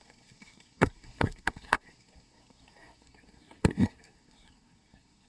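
Sharp knocks and bumps on a kayak: four in quick succession about a second in, then a louder double knock about three and a half seconds in.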